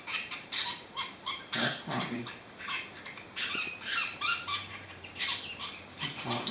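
A budgerigar's breathing squeaking with every breath: rapid, high-pitched squeaks, about three a second. It is an abnormal respiratory noise, which the vet takes as a sign of trouble down in the chest near the syrinx, possibly chlamydiosis or an enlarged thyroid (goitre).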